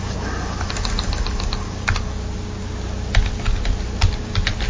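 Typing on a computer keyboard: a quick run of about seven keystrokes a little after the first second, then scattered single key clicks over the last couple of seconds.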